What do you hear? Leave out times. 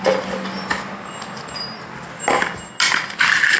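A plastic cup knocked and pushed about on a hardwood floor by a border collie puppy trying to get food out of it.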